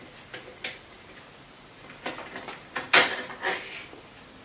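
Irregular hard plastic clicks and light taps as an electric scooter's throttle unit and handlebar fittings are handled and fitted, the loudest about three seconds in.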